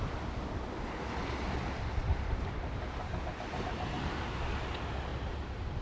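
Sea waves washing steadily against rocks and the shore, with wind gusting on the microphone as a low rumble.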